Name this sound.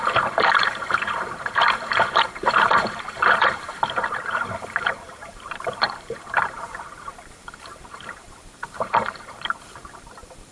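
kayak paddling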